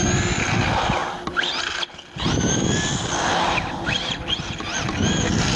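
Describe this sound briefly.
A 6S electric RC buggy's motor whines up in pitch several times as the throttle is punched, over a steady rushing noise.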